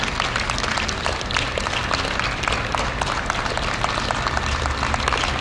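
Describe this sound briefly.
Small crowd applauding: a steady run of many separate, irregular hand claps.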